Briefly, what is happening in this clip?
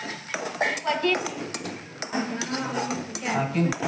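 Metal spatula scraping and clacking against a steel kadai as eggs are stirred, with frying oil sizzling beneath.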